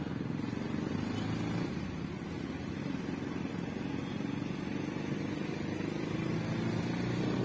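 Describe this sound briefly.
Motorcycle engine under way, heard from the rider's seat.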